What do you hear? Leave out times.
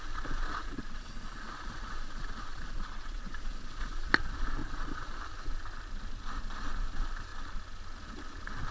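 Skis hissing and scraping over packed snow on a downhill run, with a steady rush of wind noise on the body-worn camera.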